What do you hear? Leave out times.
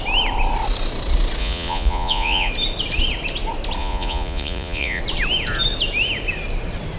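Outdoor bush ambience: many birds chirping and whistling in repeated short phrases over a steady background hiss.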